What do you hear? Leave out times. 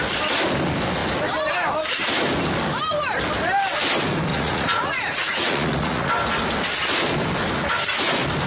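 Shipboard deck-mounted guns firing repeated single shots and short bursts over a steady background noise.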